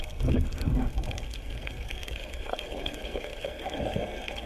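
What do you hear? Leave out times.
Underwater sound on a submerged camera: a steady watery hiss.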